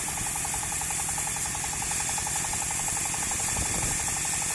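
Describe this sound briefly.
Small stationary diesel engine driving a portable bandsaw sawmill, running steadily with a fast, even chugging.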